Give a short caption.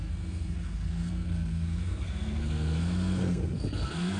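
Rock-crawling buggy's engine running at low, steady revs while crawling over boulders.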